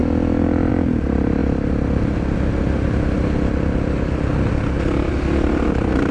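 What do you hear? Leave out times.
Supermoto motorcycle engine running steadily at cruising speed, heard from the rider's helmet with wind rushing over the microphone. Another supermoto is close ahead, riding a wheelie.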